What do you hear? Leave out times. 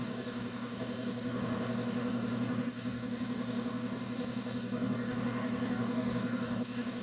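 Air compressor motor running steadily, under the hiss of a gravity-feed paint spray gun. The spray hiss stops briefly several times.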